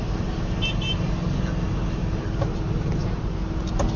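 Motorbike and small-truck engines running in a crowd, a steady low rumble with a steady hum. Two short high beeps sound about a second in.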